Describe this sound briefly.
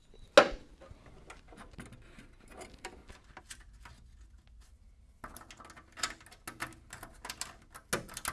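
Small ratchet wrench clicking in rapid runs as it tightens the screws of a taillight bracket on a Ford Model A fender.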